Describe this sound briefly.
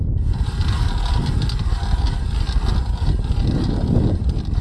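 Hand-cranked ice auger grinding through lake ice, a steady scraping crunch as the blades cut and throw up ice shavings, with wind rumbling on the microphone.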